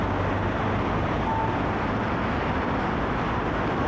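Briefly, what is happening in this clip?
City street traffic running steadily, mixed with wind noise.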